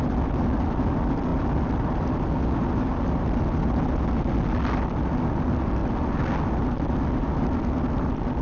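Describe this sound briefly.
Loud, steady rumbling noise on a police dash-cam audio track, heaviest in the low end and overloading the microphone.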